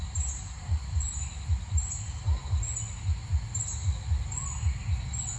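Wind buffeting the microphone as low, irregular thumps, a few a second, over a short high chirp that repeats about once a second.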